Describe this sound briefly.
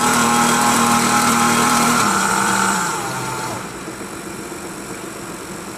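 A Fleischmann toy circular saw is spinning, driven by a belt from a small electric drill.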